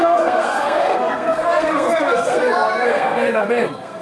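Several voices shouting and talking over one another at once, a jumbled hubbub in which no clear words stand out.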